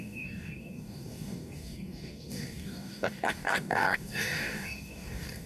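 Outdoor ambience with birds calling, and a quick run of four loud, short sounds about three seconds in.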